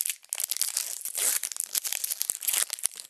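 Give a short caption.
Foil booster-pack wrapper being torn open and crinkled by hand.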